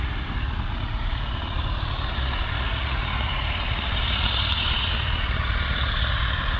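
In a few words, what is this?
airplane engine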